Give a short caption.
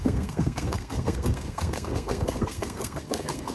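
Hoofbeats of ridden horses: a steady clip-clop that runs on without a break.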